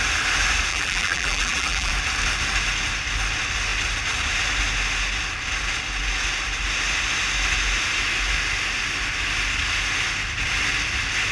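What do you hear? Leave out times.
Steady rush of wind on the microphone and road noise from a motorcycle riding at speed, with a deep rumble underneath and no change in pace.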